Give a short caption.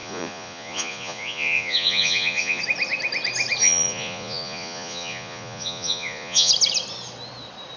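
Songbirds singing in repeated short phrases and trills over faint footsteps on a wooden boardwalk.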